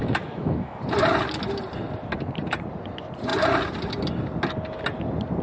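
Snowmobile engine cranked three times on its recoil pull-starter, about two and a half seconds apart, each pull a short burst of rope whir and rapid cranking clicks, without the engine catching. A cold start of an engine that has not been run since the summer.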